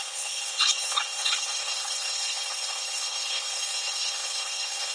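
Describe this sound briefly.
Metal lathe turning steadily at slow speed, with a steady whine, while a hand-held lap charged with garnet abrasive in oil rubs along a hardened sine-plate roll to lap it to size.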